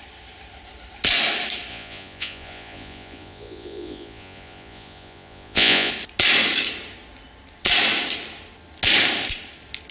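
Walther CP99 CO2 pellet pistol firing five sharp shots at irregular intervals, with fainter clicks between them.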